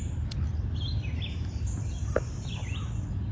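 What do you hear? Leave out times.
Outdoor ambience of small songbirds chirping and singing throughout, some phrases made of quickly repeated notes, over a steady low background rumble.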